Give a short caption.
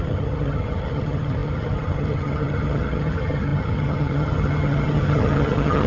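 KiwiRail DL class diesel-electric locomotive hauling a freight train of flat wagons past at close range. Its low engine rumble builds first.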